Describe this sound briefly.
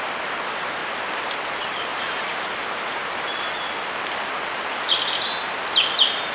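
Steady hiss picked up by a trail camera's microphone outdoors.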